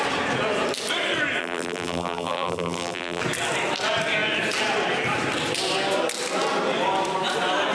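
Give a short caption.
Several people talking over one another in a gymnasium, with a few sharp knocks scattered through the chatter.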